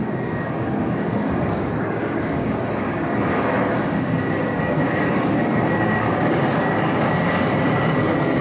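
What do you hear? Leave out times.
Passenger jet airliner passing overhead.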